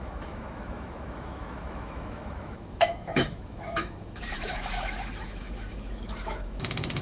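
A white enamel saucepan set down on a gas stove grate with a couple of sharp clacks, then water poured into it from a glass measuring cup. Near the end comes a quick run of rapid ticks, about ten a second, from the gas burner's igniter.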